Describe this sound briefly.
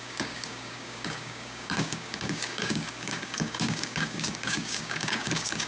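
A plastic spoon stirring thick glue slime in a plastic tub: irregular clicking and tapping as the spoon scrapes and knocks against the tub. The mixture is thickening as the powdered laundry detergent activates it. A steady low hum runs underneath.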